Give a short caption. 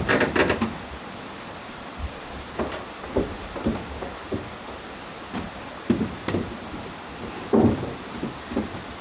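Wooden knocks and clatter as a wooden chair is handled and moved on a wooden plank balcony, with steps on the boards.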